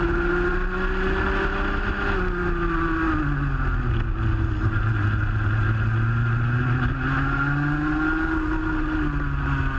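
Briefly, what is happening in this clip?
Rotax Junior Max 125cc two-stroke kart engine at racing speed, heard from on board.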